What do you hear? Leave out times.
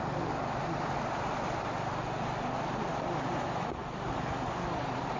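Steady rushing background noise.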